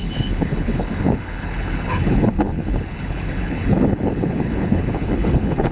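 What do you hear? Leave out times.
Wind buffeting the microphone and road rumble from a moving car in traffic.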